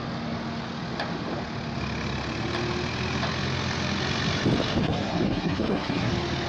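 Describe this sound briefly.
Construction machinery running with a steady engine hum, broken several times by loud knocks and clattering.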